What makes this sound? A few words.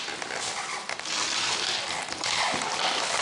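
packaging wrap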